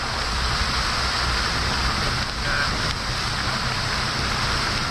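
A motor boat under way: the steady low drone of its engine under a broad hiss of wind on the microphone and water rushing past the hull.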